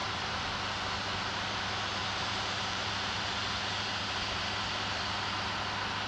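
Steady, even rushing noise with a low hum underneath, unchanging throughout: the outdoor background picked up by a VHS camcorder's microphone.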